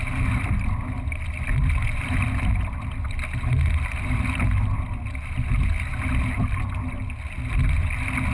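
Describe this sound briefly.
Single racing scull being rowed, heard from a camera on its deck.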